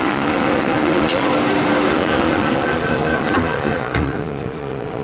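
MTR M-Train's sliding passenger doors closing: a hiss for about two seconds, then two knocks as the doors shut, a little over three and a half and four seconds in, over the train's steady hum.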